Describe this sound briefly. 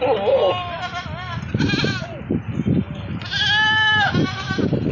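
Sirohi goats bleating: several calls from the herd.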